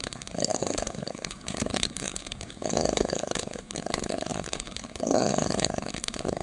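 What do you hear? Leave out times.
Domestic cat purring steadily, the purr swelling and fading with each breath.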